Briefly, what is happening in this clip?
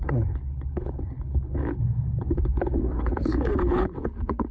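Irregular footsteps and knocks from the phone being handled while walking beside a parked car, over a steady low hum.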